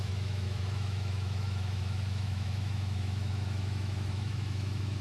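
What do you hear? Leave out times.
1969 Camaro's carbureted V8 running steadily at a fast idle.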